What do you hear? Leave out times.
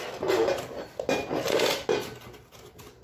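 Metal frame bars of a hoverboard go-kart seat attachment clanking and clinking against each other and a wooden floor as they are set out.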